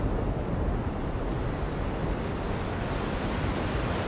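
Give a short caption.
Sea surf and wind.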